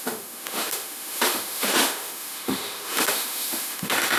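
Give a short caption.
Footsteps on bare wooden stairs: a string of uneven thuds and knocks.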